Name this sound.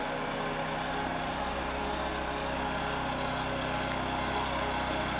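pressure washer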